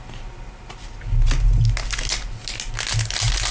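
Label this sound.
card pack wrapper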